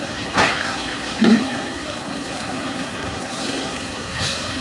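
Work noise from event tents being dismantled: two sharp knocks, one about half a second in and a louder one about a second later, over the steady drone of a generator.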